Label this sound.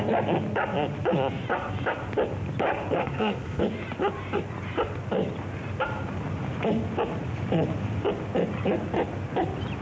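chimpanzee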